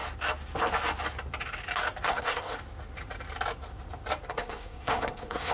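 Blue-handled scissors snipping through a sheet of white paper in a quick, unevenly spaced series of short cuts, trimming away strips along scored fold lines.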